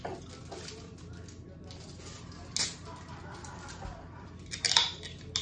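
Low room tone with a few short, sharp taps and clicks, about three seconds in and twice near the end, from tableware and food being handled at a meal.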